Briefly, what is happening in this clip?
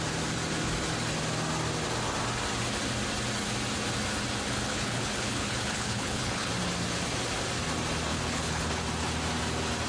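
Steady mechanical hum of running machine-shop equipment.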